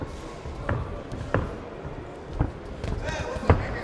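Boxing gloves thudding as punches land, five irregular blows, the loudest near the end as the boxers close in, with voices shouting around them.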